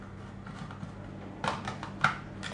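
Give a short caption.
Sharp plastic clicks and clacks as the case of a small Crosley CS-908M portable radio is handled and snapped back together: about a dozen irregular knocks.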